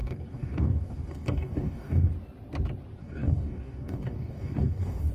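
Car cabin noise while driving slowly over a wet brick street: an uneven low rumble of engine and tyres, with scattered small clicks and knocks.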